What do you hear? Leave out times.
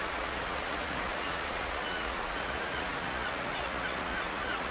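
Steady rush of sea waves and wind, with no distinct events.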